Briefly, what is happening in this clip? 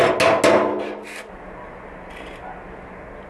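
Hammer blows on the cut edge of a 200-litre steel drum.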